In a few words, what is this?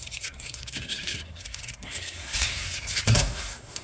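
rustling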